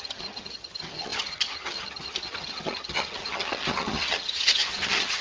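A dog scrabbling and twisting on a cushioned dog bed, a busy run of light scuffs and clicks from its paws and snapping jaws as it tries to reach a strip of tape stuck to its back.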